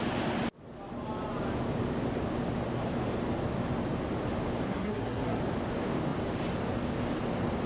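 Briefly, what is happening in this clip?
Steady rush of wind and churning water on a ferry's deck, under a steady low hum from the ship's engines.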